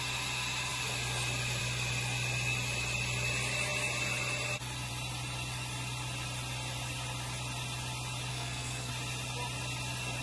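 Steady low hum of a tracked air-defence missile vehicle's power plant running, with an even rushing noise over it; the sound shifts slightly at an edit about four and a half seconds in.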